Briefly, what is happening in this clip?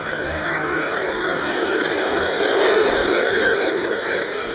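Remote-control toy tank's small electric drive motors and gearboxes whining, the pitch wavering as it changes speed, with its plastic tracks rattling over dirt and twigs.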